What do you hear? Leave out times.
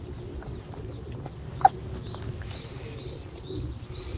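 Light scuffs and scattered clicks of a puppy's paws on dry gravelly dirt.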